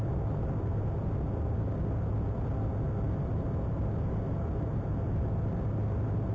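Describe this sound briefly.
Loud, steady roar of an Embraer regional jet's turbofan engines and airflow, heard from inside the passenger cabin during the climb after takeoff, with a steady low drone underneath.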